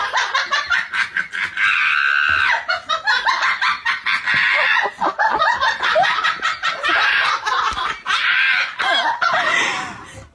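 A person laughing hard in repeated bursts of laughter, which stop shortly before the end.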